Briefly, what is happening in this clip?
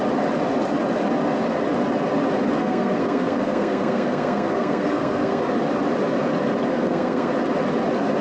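A steady, even hum like a ventilation fan or air conditioner, with faint pitched tones in it and no change throughout, plus a few faint clicks.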